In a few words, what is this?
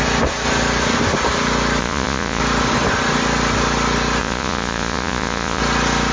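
machine hum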